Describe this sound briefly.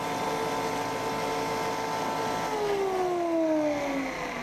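Countertop blender motor running at speed, puréeing softened dried chili pods with orange juice, lime juice and spices into a marinade: a loud, steady whine.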